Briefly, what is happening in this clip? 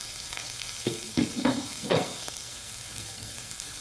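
A frying pan of summer squash and beans sizzling steadily on the stove, with a few clicks and knocks of cooking utensils.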